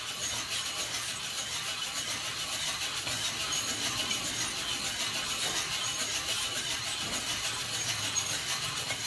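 Coffee beans tumbling and rattling in a hand-cranked mesh drum roaster as it turns over the fire: a steady, evenly ticking rustle. The beans are in the browning stage, before first crack.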